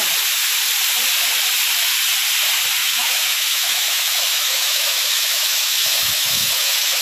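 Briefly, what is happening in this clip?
Waterfall running steadily: a constant rushing hiss of falling water.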